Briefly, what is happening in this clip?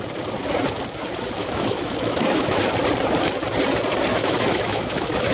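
Wind buffeting the microphone of a Shimano CM-1000 action camera on a road bike riding at speed, mixed with road noise and car traffic close by.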